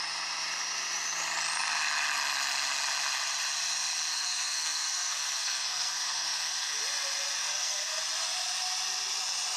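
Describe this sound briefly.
Diesel farm tractor pulling a sled under full load.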